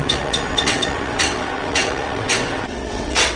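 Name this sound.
metal tapping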